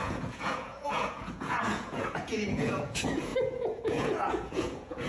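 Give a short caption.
Two dogs making play noises while they wrestle with a man on the floor, with scuffling and a man's voice mixed in.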